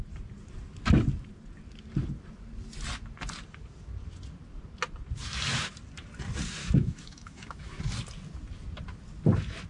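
Occasional dull thumps and knocks on a wooden fishing boat, with short scuffing noises between them; the loudest thump comes about a second in.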